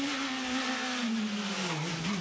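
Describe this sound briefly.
Skoda Fabia S2000 rally cars' naturally aspirated 2.0-litre four-cylinder engines revving hard, the pitch climbing and dropping again and again through gear changes and corners.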